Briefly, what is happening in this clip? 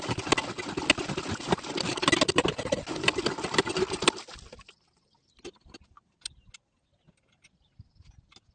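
Water from a freshly repaired cast-iron hand pump gushing from the spout and splashing into a plastic basin.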